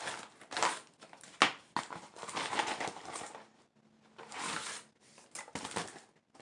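Crinkling and rustling of a silver metallic bubble mailer being handled after it has been cut open, with a few sharp crackles in the first two seconds.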